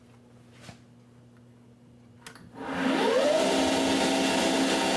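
A switch clicks, then the Grizzly G0602 lathe's VFD-driven spindle motor spins up from rest in about one second on a 1-second acceleration ramp: a whine rising in pitch, then steady running at speed.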